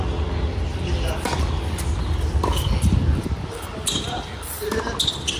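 Tennis rally on an outdoor hard court: a series of sharp pops as rackets strike the ball and the ball bounces, the loudest about a second in.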